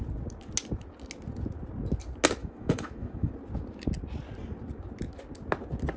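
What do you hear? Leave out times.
A scalpel blade scraping and shaving the plastic collar of an action figure: irregular sharp clicks and scratches, with a few dull thumps from handling the figure.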